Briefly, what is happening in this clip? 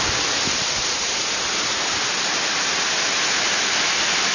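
Water pouring over a stone dam spillway: a steady, unbroken rushing hiss of falling water.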